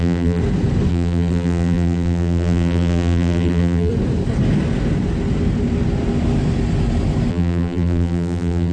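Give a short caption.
A moving road vehicle heard from inside its cabin: a steady low rumble of engine and road noise.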